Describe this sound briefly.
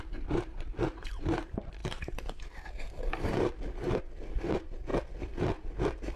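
Frozen shaved ice being chewed and crunched close to the microphone: a rapid, continuous run of crisp crunches.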